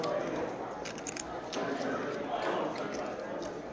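Sharp little clicks of poker chips being handled and stacked, scattered over a low murmur of voices.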